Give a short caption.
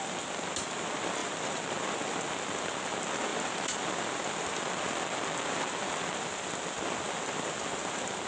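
Steady rain falling on the ground and surroundings.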